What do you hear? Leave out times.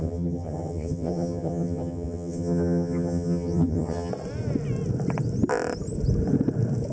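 Wild spinner dolphins heard underwater.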